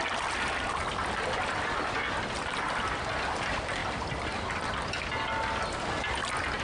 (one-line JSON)
{"title": "Lake Ekoln near Djupviken, Uppsala, Sweden - ice sheets jingling and clanking on lake Ekoln", "date": "2020-02-09 10:05:00", "description": "a cove full of thin broken ice sheets, clanking in the waves.\nrecorded with Zoom H2n set on a mossy tree, 2CH mode, windshield.", "latitude": "59.77", "longitude": "17.64", "altitude": "20", "timezone": "Europe/Stockholm"}